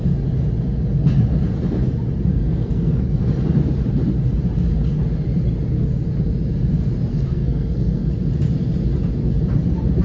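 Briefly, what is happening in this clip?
Steady low rumble of a passenger train coach running on rails, heard from inside the car.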